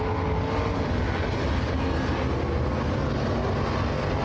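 Several street stock race cars running hard around a dirt oval: a loud, continuous engine din, with engine pitches rising and falling as the cars come past.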